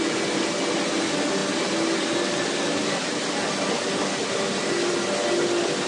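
Steady, even hiss with faint humming tones underneath, like a fan or air conditioner running.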